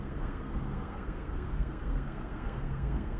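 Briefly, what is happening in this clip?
Steady low rumble of road traffic crossing the Sydney Harbour Bridge deck overhead.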